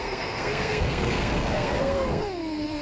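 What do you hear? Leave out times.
FPV racing quadcopter's brushless motors and propellers whining in flight, heard from the onboard camera.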